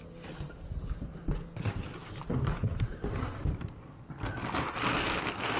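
Cardboard box flaps being opened, with knocks and scrapes against the cardboard, then brown kraft packing paper being pulled out of the box and crumpling loudly from about four and a half seconds in.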